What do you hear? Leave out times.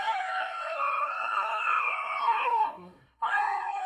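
Husky puppy howling: two long howls.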